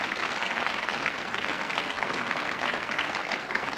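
Studio audience applauding, a dense and steady round of clapping from many hands.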